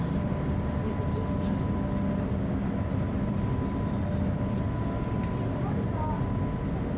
- Hebewerk in Betrieb - Besucher - polnische Ortsnamen - 11.05.2008
Das Schiffshebewerk Niederfinow wurde 1934 in Betrieb genommen und ist damit das älteste noch arbeitende Schiffshebewerk Deutschlands. Es liegt am Oder-Havel-Kanal bei Niederfinow in Brandenburg. Am Nordrand des Eberswalder Urstromtals überwindet das technische Bauwerk einen Höhenunterschied von 36 Metern.